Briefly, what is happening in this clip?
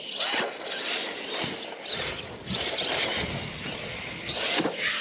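Radio-controlled monster truck driving on a dirt track: its motor whining up and down with the throttle over tires scrabbling on dirt, with a few sharp knocks.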